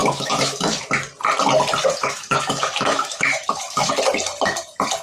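Red wine pouring from an upturned glass bottle into a steel pot of hot syrup with orange slices, gurgling and splashing unevenly as it empties.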